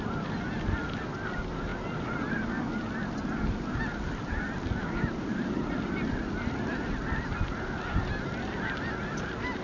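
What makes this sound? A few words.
bird flock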